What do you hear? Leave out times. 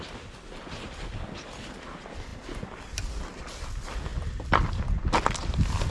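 Footsteps of a hiker walking through long grass and over stones, a run of irregular rustles and knocks.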